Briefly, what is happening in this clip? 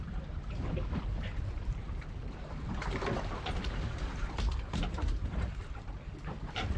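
Sportfishing boat's engine idling, a steady low rumble under wind and water noise.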